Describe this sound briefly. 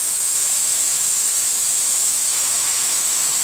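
Corded power drill running steadily at full speed with an exhaust valve chucked in it, a constant high-pitched whir, while 80-grit sandpaper is worked on the spinning valve to clean off its carbon.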